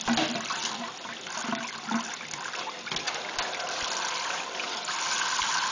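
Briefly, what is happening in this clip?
Kitchen faucet spray running steadily, its streams splashing onto a bathing African grey parrot and the stainless steel sink.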